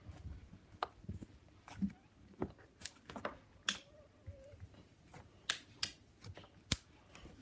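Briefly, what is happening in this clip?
Hands squishing, kneading and stretching orange slime, making scattered sticky clicks and crackles with short pauses.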